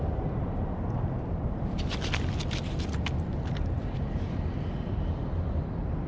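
Steady low rumble, with a quick run of sharp splashes and clicks about one and a half seconds in as a spotted bay bass is swung up out of the water and handled.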